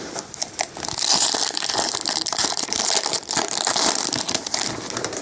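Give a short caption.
Foil trading-card pack wrappers being torn open and crinkled by hand, in repeated bouts of crackling.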